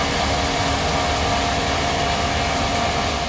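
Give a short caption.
Steady hum of running machinery with several unchanging tones.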